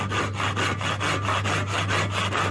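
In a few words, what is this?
handsaw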